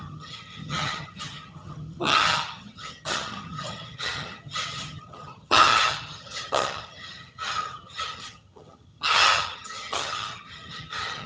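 A man breathing hard from exertion during push-up burpees, quick forceful breaths in and out, with a louder gasping breath every three to four seconds.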